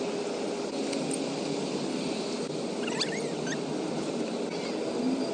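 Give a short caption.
Outdoor background ambience: birds chirping, with children playing in the distance.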